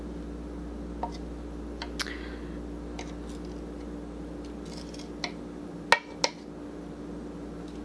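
Metal spoon scraping and tapping inside a plastic measuring cup and against a plastic mixing bowl as sticky honey is scraped out: scattered light clicks, the loudest pair about five and a half seconds in, over a steady low hum.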